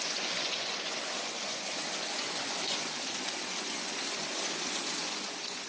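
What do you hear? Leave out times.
Heavy rain falling steadily on wet pavement and puddles, a continuous hiss with a sharper tick of a single drop now and then.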